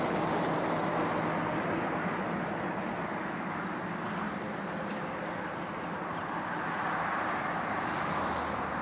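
Steady rush of distant road traffic with a faint engine hum, easing off slightly midway and swelling again near the end.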